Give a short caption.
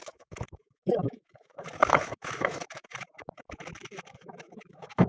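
Raw potato being sliced on a plastic chips slicer (mandoline).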